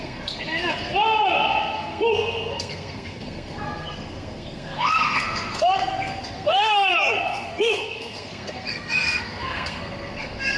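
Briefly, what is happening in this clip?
Badminton rally.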